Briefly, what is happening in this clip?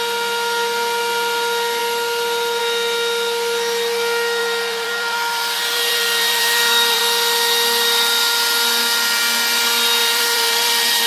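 A 1 hp Bosch trim router, the spindle of a small hobby CNC router, runs with a steady high whine while its 1/4" carbide tapered ball-nose bit cuts a relief into hard cherry on the machine's lowest feed speed.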